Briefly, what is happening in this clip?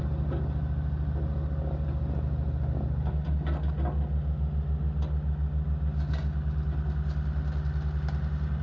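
Terex TC75 compact excavator's diesel engine running steadily with an even low throb.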